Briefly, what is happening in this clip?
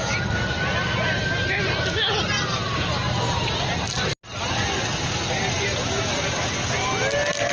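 An emergency-vehicle siren wailing in a parade over crowd chatter.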